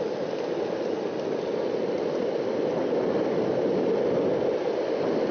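Steady rushing of wind and road noise from riding an electric skateboard at speed on asphalt, growing slightly louder about halfway through.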